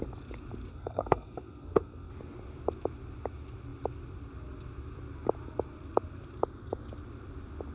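Indoor room tone: a steady low rumble with scattered light clicks and taps at irregular intervals.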